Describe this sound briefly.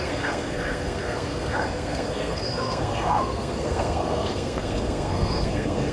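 Birds calling around a waterhole: many short honking calls mixed with quick high chirping trills.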